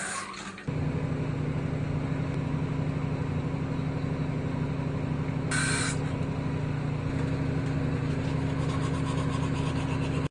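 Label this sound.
water tap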